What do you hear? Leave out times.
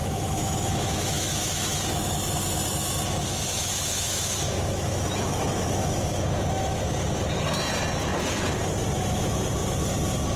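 Steam locomotives standing under steam: a steady low hum and rumble, with hissing steam that swells and fades several times.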